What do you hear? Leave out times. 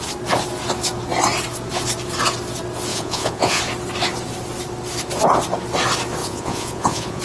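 Metal spoon stirring a sticky tapioca and jaggery ladoo mixture in a glass bowl: irregular scrapes and clinks of the spoon against the glass.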